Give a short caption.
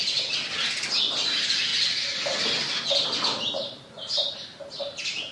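A flock of house sparrows chirping continuously, with many overlapping high chirps. The chirping thins out briefly a few times.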